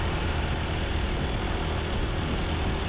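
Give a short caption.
Honda Super Cub C125's single-cylinder four-stroke engine and exhaust running at riding speed, with wind and road noise.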